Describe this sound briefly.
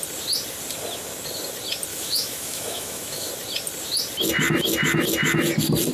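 Water splashing and dripping as soaked rice is tipped from a bowl into a pot of biryani gravy, with birds chirping in the background.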